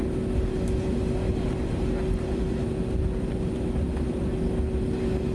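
Steady cabin drone of an Airbus A320neo taxiing, its Pratt & Whitney PW1127G geared turbofans at idle, with a constant hum running through it.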